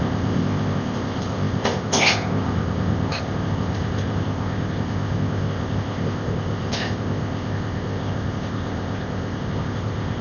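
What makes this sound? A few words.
hum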